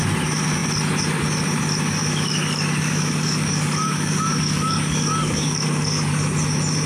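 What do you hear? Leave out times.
John Deere 5050D tractor's three-cylinder diesel engine running steadily as it pulls a rotavator through a flooded field, under steady pulsing insect chirping. A few short bird chirps come in here and there.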